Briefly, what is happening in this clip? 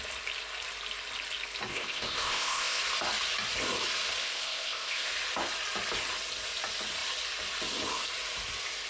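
Marinated chicken wing pieces sizzling as they go into hot olive oil in a pot, a steady frying hiss that starts suddenly.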